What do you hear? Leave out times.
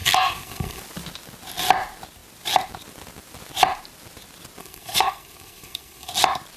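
Chef's knife chopping on an end-grain wooden cutting board. It starts with single, spaced cuts through a zucchini.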